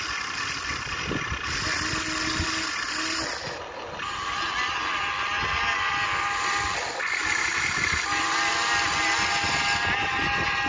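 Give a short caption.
Huina 1593 radio-controlled excavator's small electric motors and gearboxes whining as it swings the cab and works the boom and bucket.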